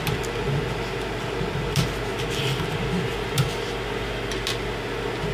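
Hands working a 3D printer's braided cable harness: three sharp clicks, the first and loudest about two seconds in, the others a second or two apart, over a steady low hum.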